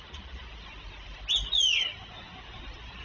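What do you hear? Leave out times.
Short whistled calls that rise and fall in pitch, about six of them, several in quick pairs, over a low steady rumble of street traffic.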